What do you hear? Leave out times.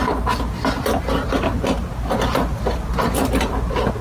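Cardboard box and plastic packaging being handled while a toy figure is worked free from it.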